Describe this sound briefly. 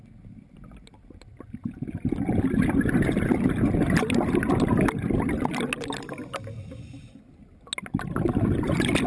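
Scuba diver breathing on an open-circuit regulator underwater.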